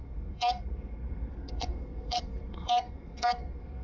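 Vishco Gold Hunter metal detector giving about seven short beeps, irregularly spaced roughly half a second apart, as its coil sweeps over a buried target.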